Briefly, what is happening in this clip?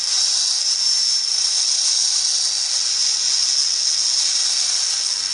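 Bandsaw running and cutting notches into a stack of birch plywood pieces: a steady machine whir with a higher hiss that comes and goes.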